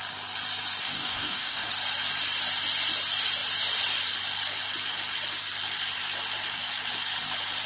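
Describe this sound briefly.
Hot-air rework station blowing a steady, high-pitched hiss of hot air onto a hard-drive circuit board to desolder a small diode and a zero-ohm resistor.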